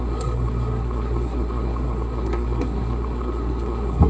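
Steady hum of a countertop ice maker running, with a few constant tones in it; a single soft thump near the end.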